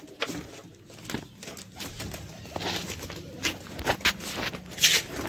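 Domestic pigeons cooing softly in their loft, with scattered knocks and rustles over it.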